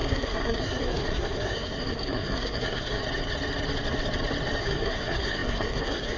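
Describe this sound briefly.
Small RC crawler's electric motor and gearbox whining steadily under drive, picked up close through the chassis.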